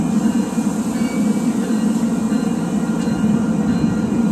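AMT commuter train with bilevel coaches at the station platform, giving a steady rumble and hum.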